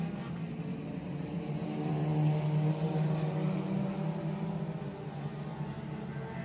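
Front-wheel-drive dirt-track race cars' engines running as the cars circle the oval, the engine note shifting in pitch and loudness as they pass.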